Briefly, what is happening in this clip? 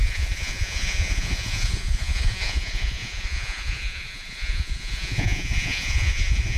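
Skis hissing and scraping over packed snow on a fast downhill run, with wind rumbling on the body-worn camera's microphone.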